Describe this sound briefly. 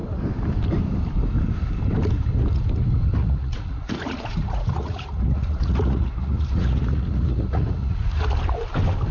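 Wind rumbling on the microphone, with splashing and irregular clinks as a wire fish basket is worked in the water and a caught crappie is put into it.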